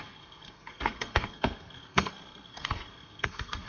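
Computer keyboard being typed on: irregular key clicks in short runs with brief pauses between them.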